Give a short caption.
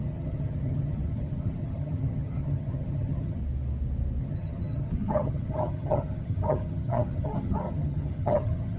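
A low, steady rumble.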